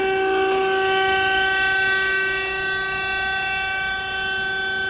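Horizontal bandsaw running, its electric motor and gearbox giving a steady, even-pitched machine whine.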